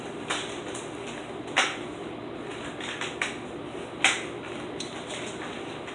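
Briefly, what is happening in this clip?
Scattered knocks and clunks at irregular intervals, about seven in all.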